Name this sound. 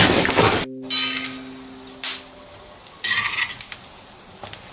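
skillet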